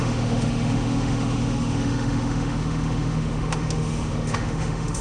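1995 Subaru Sambar kei truck's 660 cc four-cylinder engine idling steadily, with a few light clicks near the end.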